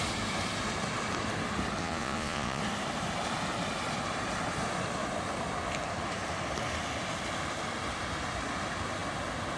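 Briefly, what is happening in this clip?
Cars driving through floodwater covering the street, their tyres throwing up spray in a steady rushing splash.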